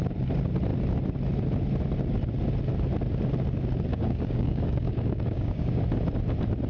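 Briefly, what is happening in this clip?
Indian V-twin motorcycle engine running steadily at cruising speed, with wind rushing over the microphone.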